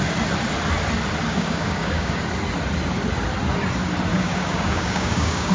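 Steady road traffic ambience: vehicles running past in a continuous low rumble, with voices faintly in the mix.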